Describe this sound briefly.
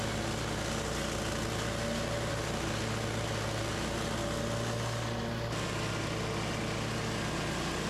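Riding lawn mower engine running steadily while mowing.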